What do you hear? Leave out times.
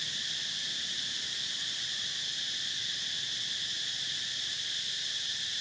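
A steady, high-pitched chorus of insects droning without a break.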